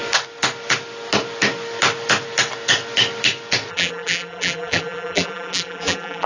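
Hand hammer striking the end of a large ebony root log in a quick, steady series of sharp knocks, about four a second, ending in a short flurry, with a steady hum beneath.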